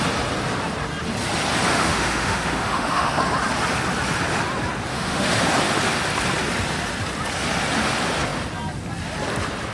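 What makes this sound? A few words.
waves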